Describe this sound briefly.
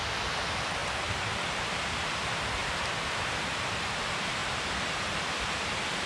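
A steady, even rushing noise of open-air ambience by a river, unbroken and without any distinct events.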